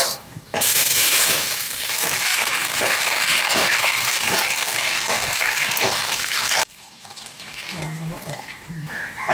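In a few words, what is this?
pouring water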